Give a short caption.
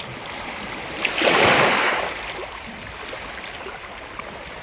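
Small waves of the Black Sea lapping and washing over shoreline rocks and pebbles: a steady wash with about five louder surges.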